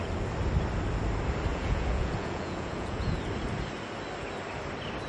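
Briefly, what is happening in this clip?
Wind buffeting the microphone in gusts, over a steady outdoor hiss, with a few faint high chirps.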